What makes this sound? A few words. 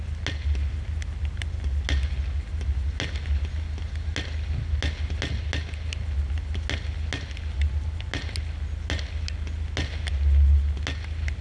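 fireworks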